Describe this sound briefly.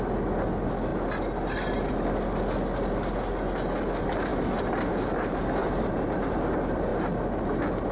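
EMD GR-12 diesel locomotive running along rough, bumpy branch-line track, a steady rumble and rattle of the wheels and running gear.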